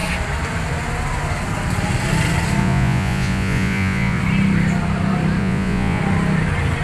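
Low, steady hum of a motor vehicle's engine running nearby. It swells from about two seconds in and eases off near the end.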